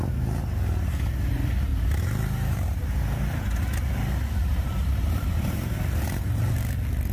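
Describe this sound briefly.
Several large touring motorcycles idling and creeping along at walking pace, a steady low engine rumble with no big revs.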